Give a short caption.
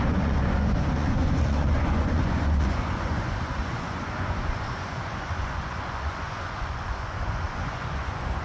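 Jet engine noise from a small jet climbing away after takeoff.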